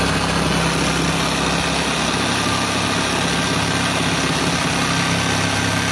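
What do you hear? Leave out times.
Black+Decker corded jigsaw running, its blade sawing through a varnished wooden board.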